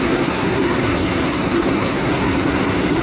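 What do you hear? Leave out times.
Kaishan KG420 crawler down-the-hole drill rig's engine running steadily.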